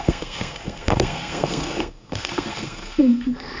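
A KiwiCo wooden toy mechanical sweeper handled on a table over pom-poms: a few clicks and knocks of its wooden frame and wheel, the loudest about a second in. A child's short laugh comes near the end.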